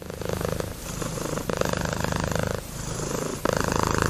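Domestic cat purring, the buzzing purr coming in repeating cycles about a second long.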